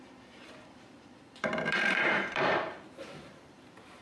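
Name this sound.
wood scraping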